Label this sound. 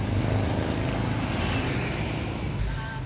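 traffic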